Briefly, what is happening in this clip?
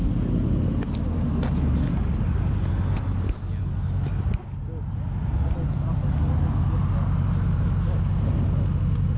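A car engine idling steadily with a low, even rumble, with voices in the background.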